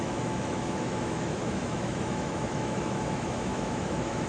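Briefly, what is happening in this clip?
Steady rushing mechanical noise, like a fan or air handling.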